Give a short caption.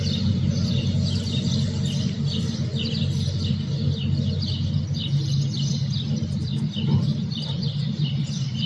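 Many small birds chirping in quick, overlapping calls, over a steady low hum.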